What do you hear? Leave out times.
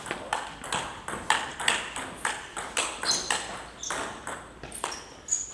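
Table tennis rally.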